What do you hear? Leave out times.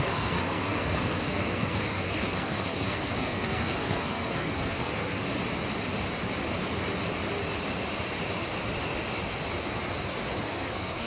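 Steady, high-pitched insect chorus.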